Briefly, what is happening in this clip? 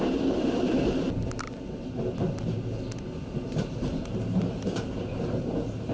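Local passenger train running along the line, heard from on board.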